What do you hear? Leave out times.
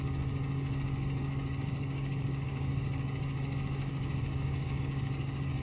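Robinson R44 helicopter in forward flight, heard from inside the cabin: its six-cylinder piston engine and rotors running steadily at an unchanging pitch and level.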